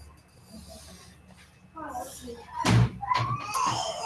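A single sharp, loud thump about three seconds in, with voices in the background before and after it.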